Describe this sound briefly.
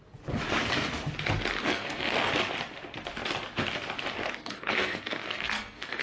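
Brown paper parcel wrapping and a plastic bag being cut, torn and crumpled by hand.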